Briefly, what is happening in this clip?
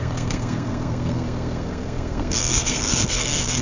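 Boat's outboard motor running steadily at trolling speed over wind and water noise.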